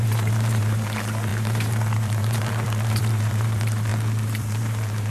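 Heavy rain falling, with many sharp drop clicks close to the microphone, over a steady low hum.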